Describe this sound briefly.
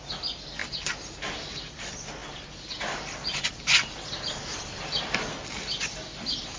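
Small kitchen knife cutting and scraping through a ripe mango on a plastic cutting board, with scattered taps of the blade on the board and a few louder scrapes. Birds chirp steadily in the background.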